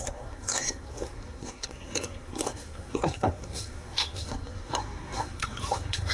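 Close-miked chewing of crisp raw green mango: irregular wet crunches and mouth clicks, with two louder crunches close together about three seconds in.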